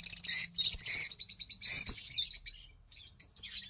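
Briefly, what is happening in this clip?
Peach-faced lovebirds chattering in shrill, high chirps that come in scattered bursts.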